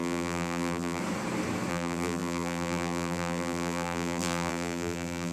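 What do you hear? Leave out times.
1500 mm kitchen towel paper converting machine running.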